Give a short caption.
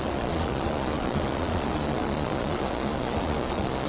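Steady rushing of a river in full flood, a fast, churning torrent of muddy water.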